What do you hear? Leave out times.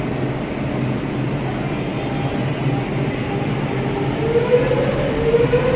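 Metro train pulling out of an underground station: a steady hum while it stands.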